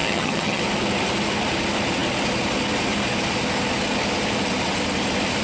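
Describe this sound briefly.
Sawmill band saw running steadily as its blade cuts lengthwise through a hard teak log, a loud continuous rush of machine and cutting noise with a metallic squeal.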